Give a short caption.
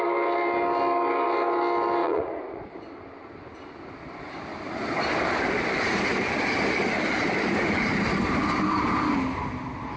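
Electric passenger trains passing the platform at speed, each a loud rush of wheel and air noise.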